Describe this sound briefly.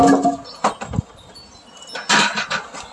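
Knocks and clatter of a freshly cut 4x4 lumber post and a circular saw being handled on plastic sawhorses.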